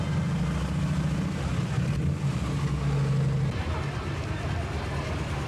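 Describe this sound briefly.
Engines of custom cars and hot rods driving slowly past: a deep, steady exhaust rumble, with crowd voices behind it.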